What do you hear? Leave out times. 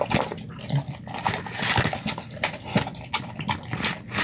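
A dog eating a wet mash of chicken, pinto beans, rice and tendons from a plastic tub: steady chewing and mouthing, with many irregular short clicks and smacks.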